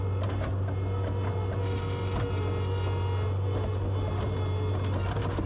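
John Deere 675B skid steer engine running steadily under load, with continuous irregular crunching and cracking of ice being broken.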